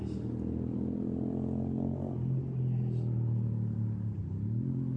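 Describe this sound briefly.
A motor vehicle engine running.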